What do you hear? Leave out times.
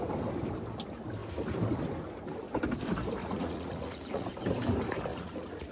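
Water sloshing and splashing as a hooked palometa is fought at the surface.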